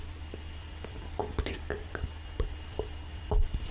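A handful of soft mouth clicks and lip sounds, about six, scattered and close to the microphone, over a steady low hum.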